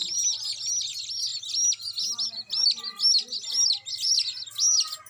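Wet, dye-coloured chicks peeping loudly and rapidly, several short rising-and-falling peeps a second without a break.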